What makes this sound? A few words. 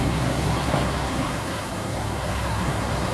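propeller airplane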